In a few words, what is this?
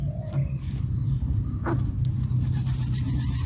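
crickets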